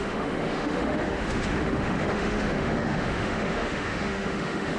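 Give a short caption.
Wind buffeting the microphone over the steady rumble of an e-bike riding downhill, with small rattles and knocks throughout.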